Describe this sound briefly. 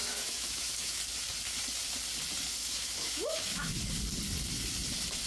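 Hamburger patties and buns sizzling steadily on a Blackstone flat-top griddle, with occasional clicks and scrapes of a metal spatula.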